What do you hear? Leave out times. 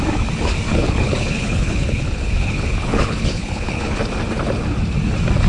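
Mountain bike running down a dirt forest trail, recorded from the handlebars: the rumble of the tyres on the ground and the rattle of the bike, with occasional knocks over bumps, wind noise on the microphone, and a steady high whine underneath.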